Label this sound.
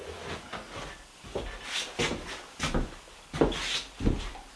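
wooden pole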